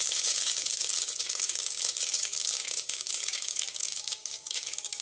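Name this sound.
frying food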